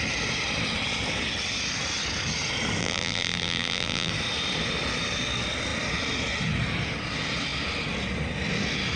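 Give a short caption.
Mecanum-wheel robot drive train driving: its electric drive motors and gearboxes give a steady high whine.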